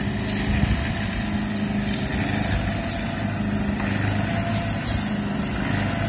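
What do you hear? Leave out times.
A machine's motor running steadily, a constant low hum with no change in speed.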